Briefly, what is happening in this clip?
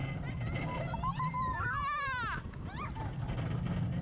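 Wild mouse roller coaster car running along its track with a steady low rumble, through the lift hill and the turns on the top level. Several short high-pitched squeals that rise and fall come at intervals over it.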